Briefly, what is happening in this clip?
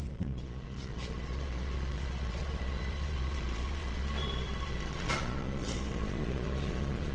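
Low wind rumble across the camera microphone.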